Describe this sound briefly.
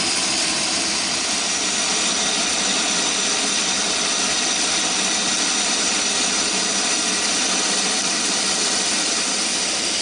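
A steady, loud rushing noise from a narrow-gauge steam train.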